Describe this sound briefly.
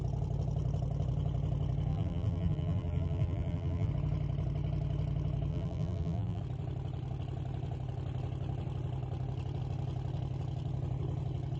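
Pro Mod drag car's engine revving hard.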